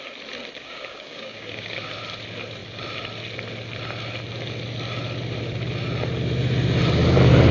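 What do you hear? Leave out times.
Mountain-bike tyres rolling over a gravel dirt road: a steady crunching hiss.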